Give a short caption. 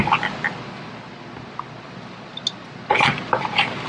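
Plastic measuring cup scooping stiff cookie dough and knocking against the mixing bowls.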